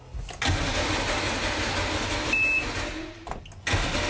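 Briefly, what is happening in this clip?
Evinrude 150 two-stroke V6 outboard being cranked on its electric starter without catching.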